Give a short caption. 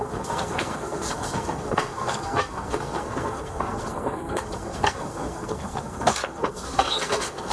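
Porter 1899 0-4-0 steam locomotive hauling passenger cars along the track: a steady running noise peppered with many quick clicks of wheels on the rails.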